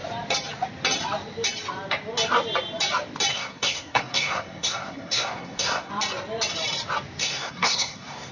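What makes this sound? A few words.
spatula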